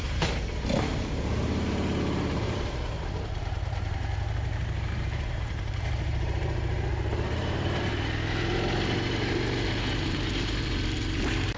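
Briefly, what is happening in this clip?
Harley-Davidson Low Rider S V-twin engine running loud close to the microphone, its pitch rising and falling a few times.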